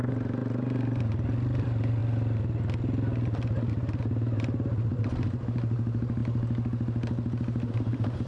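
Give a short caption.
A vehicle engine running steadily and loudly with a fast, even pulse, with occasional knocks and rattles over it.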